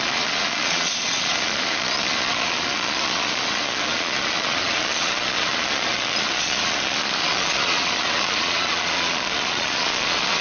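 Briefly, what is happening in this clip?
Diesel engine of a heavy-haulage tractor unit running steadily under load as it slowly pulls a long modular trailer.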